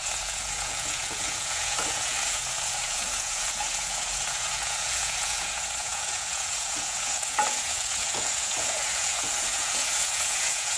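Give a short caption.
Rohu fish pieces frying in oil on low heat: a steady sizzle, with a steel spoon now and then knocking and scraping in the pan as the pieces are turned.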